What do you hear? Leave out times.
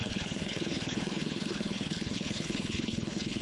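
A 212cc single-cylinder four-stroke engine on a motorized kayak, running loud and steady while it drives the kayak out across the water.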